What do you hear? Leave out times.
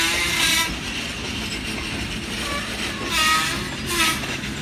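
Freight train cars rolling past: a steady rumble and rattle of wheels on rail, with several wavering high squeals from the wheels.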